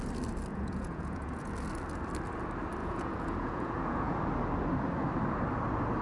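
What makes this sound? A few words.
traffic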